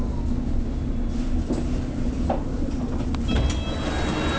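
London Underground train's sliding doors opening about three and a half seconds in, with a clunk and a high steady tone starting together, over the low rumble of the stopped train.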